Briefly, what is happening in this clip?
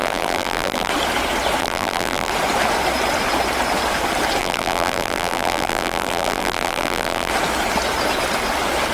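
River water falling and flowing, a steady even rush.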